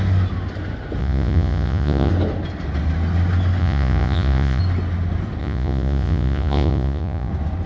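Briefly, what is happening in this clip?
Bulldozer's diesel engine running hard, its pitch dropping and rising as the load changes, with several sharp knocks of rock or steel.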